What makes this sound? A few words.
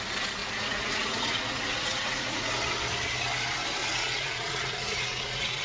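diesel train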